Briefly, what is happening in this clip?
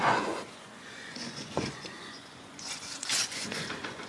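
Large Giesser knife sawing back and forth through a thick grilled steak on a wooden cutting board, in repeated rubbing strokes with occasional sharp taps.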